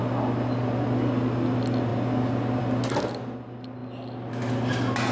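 Snack vending machine's motor running with a steady hum, turning a spiral coil to push out the selected item. It dips briefly partway through, then noise grows louder near the end.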